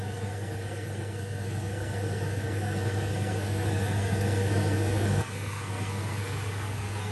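Steady low mechanical hum with a faint hiss, from a kitchen appliance running by the stove while the soup cooks. The hum cuts out sharply about five and a half seconds in, then carries on a little quieter.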